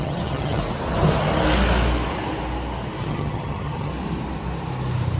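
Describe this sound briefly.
Street traffic: a motor vehicle passes close by.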